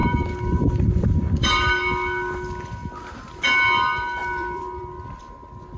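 A church bell struck three times, about two seconds apart, each stroke ringing out and slowly fading under the next.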